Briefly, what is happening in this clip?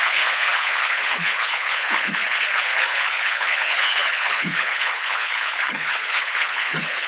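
Audience applauding steadily without a break, with a few low thuds scattered through it.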